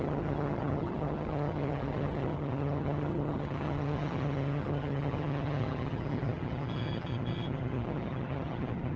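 BMW K1200S sport bike engine running at cruising speed under heavy wind rush, its low hum stepping down in pitch about two-thirds of the way through and again near the end. Two short high beeps sound about seven seconds in.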